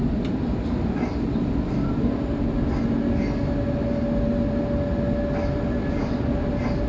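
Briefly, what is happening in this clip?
Electric suburban train running at speed, heard from inside the carriage: a steady rumble with a low hum.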